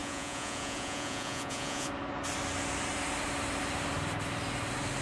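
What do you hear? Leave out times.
Compressed-air spray gun hissing as wood finish is sprayed.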